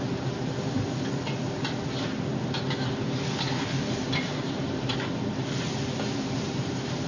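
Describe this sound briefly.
Pork belly and dried tofu sizzling in a hot wok while a spatula stirs and scrapes through them, with scattered clicks of the spatula against the wok over a steady hum.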